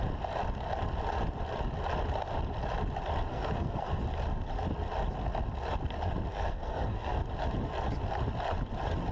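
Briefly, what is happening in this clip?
Steady wind noise on a handlebar-mounted camera's microphone, mixed with road rumble and vibration from a road bicycle riding uphill.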